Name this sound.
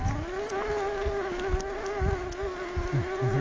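e-bike motor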